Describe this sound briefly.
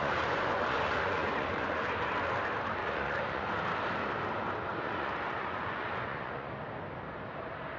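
Jet engines of a landing Airbus A320-200 running during its rollout on the runway.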